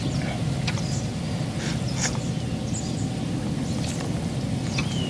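Steady outdoor background hum by a river, with a few faint short bird chirps and small clicks over it.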